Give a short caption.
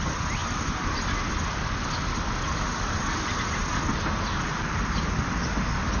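Wind rumbling on the microphone outdoors.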